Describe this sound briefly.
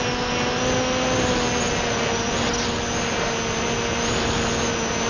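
Electric motor and propeller of a C1 Chaser FPV model plane in flight, heard from its onboard camera: a steady hum with a high whine over air noise.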